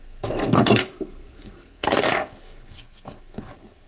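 Hands moving metal scissors and tools on a wooden desk: two short clattering handling noises, about half a second in and again about two seconds in.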